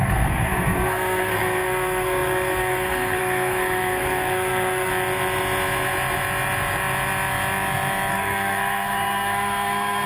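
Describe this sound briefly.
Spec Miata race car's four-cylinder engine heard onboard at high revs, its pitch climbing slowly as it pulls through the gears.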